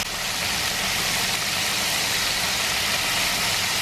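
Battered cod fillets deep-frying in very hot canola oil: a loud, steady sizzle of oil bubbling high around the fish.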